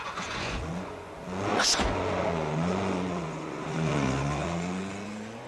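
A car engine starting and revving as the car pulls away, its pitch rising and falling, then fading toward the end. There is a brief sharp noise about one and a half seconds in.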